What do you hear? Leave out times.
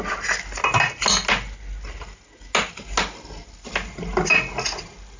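Irregular clicks and light metallic clinks from multimeter test probes being set against a refrigerator compressor's terminal pins and a clamp meter being handled.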